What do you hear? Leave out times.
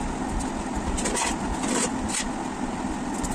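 Graphite pencil scratching on paper.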